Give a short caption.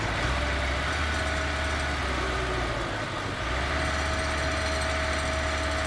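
Diesel engine of a small crawler bulldozer working under load as it pushes a dump truck stuck in deep mud.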